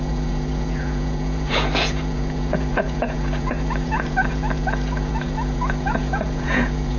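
Man giggling quietly in short, rapid bursts from about two and a half seconds in, after a breathy snort about one and a half seconds in, over a steady electrical hum.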